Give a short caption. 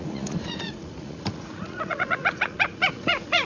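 Waterbirds calling.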